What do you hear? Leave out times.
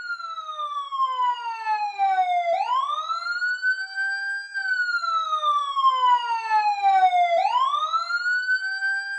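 Siren in a slow wail: each cycle rises quickly in pitch.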